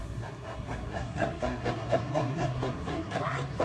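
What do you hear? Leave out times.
Queensland Rail C17-class 4-8-2 steam locomotive working hard.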